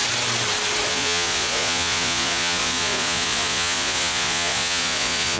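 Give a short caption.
Steady, hissing rush of a small waterfall splashing into a pond.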